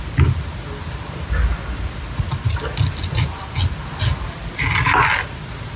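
Global chef's knife cutting small pieces of pineapple flesh on a plastic cutting board: a tap of the blade on the board about half a second in, then a run of faint crisp cuts through the fruit, and a sharper knock of the blade on the board near the end.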